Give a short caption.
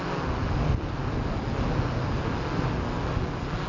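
Multirotor drone's electric motors and propellers buzzing steadily, the pitch wavering as the motors adjust speed, with a few short dips in the sound.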